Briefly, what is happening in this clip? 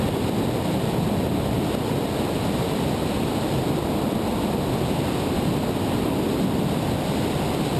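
Steady, loud rush of airflow over a hang glider's camera microphone in flight, a continuous low buffeting roar of wind noise.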